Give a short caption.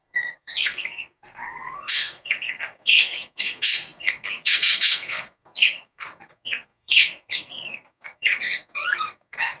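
Two budgerigars chirping and chattering: a busy, irregular run of short, high calls, with now and then a much louder, sharp call.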